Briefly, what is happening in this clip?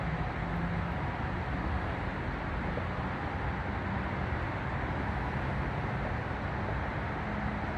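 Steady city traffic noise with a low engine hum coming and going underneath.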